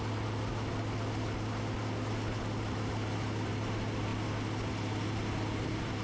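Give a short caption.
Allis-Chalmers 7095 tractor's diesel engine running steadily under load while chopping hay, heard close to its upright exhaust stack as a constant deep hum.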